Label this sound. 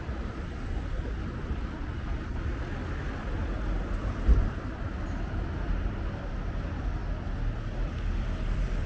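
traffic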